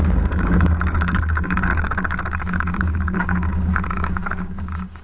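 Loud, steady low rumble with crackling, picked up by a camera on the deck of a ship at sea; it cuts off abruptly just before the end.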